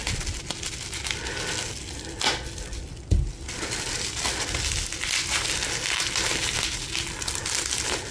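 Bubble wrap crinkling and rustling as hands unwrap a packet of silver coins. There is a sharp click about two seconds in and a dull thump just after.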